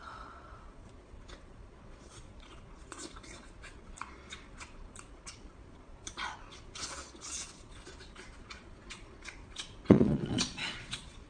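Close-up eating sounds as a large raw oyster is worked from its shell: a run of small clicks and wet mouth noises. About ten seconds in comes a much louder burst of mouth and shell noise as the shell is raised to the mouth.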